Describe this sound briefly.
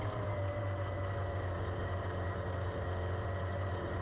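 Dirt-track race car engine heard from inside the cockpit, running loud and steady at speed, its pitch rising and falling slightly a few times.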